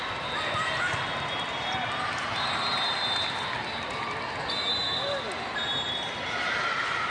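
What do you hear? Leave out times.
The hubbub of a busy indoor volleyball tournament hall: many voices chattering and calling over one another, with volleyballs being struck and bouncing on the courts.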